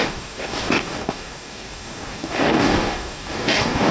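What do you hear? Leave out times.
Steel conduit being handled and slid into the head of a hand conduit bender: scraping and rattling of metal on metal.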